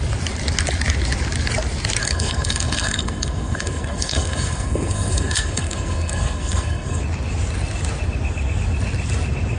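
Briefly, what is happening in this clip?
Steady low rumble of outdoor stream-side ambience, with a few sharp clicks from handling a spinning rod and reel.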